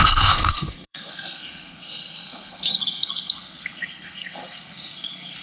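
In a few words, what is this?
water splashing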